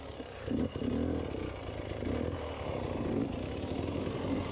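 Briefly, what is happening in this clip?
Dirt bike engine revving in short throttle bursts, its pitch rising and falling again and again, as the bike crawls up a rocky trail.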